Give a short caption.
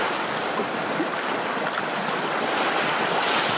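Ocean surf.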